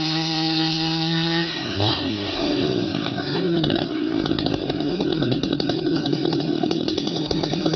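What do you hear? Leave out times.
Jonsered two-stroke chainsaw cutting through a felled tree trunk.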